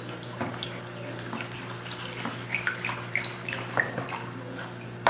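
Liquid soap batter of oil and lye solution being stirred by hand with a plastic spoon in a plastic bowl: small sloshes and drips with scattered light clicks, the loudest near the end, over a steady low hum.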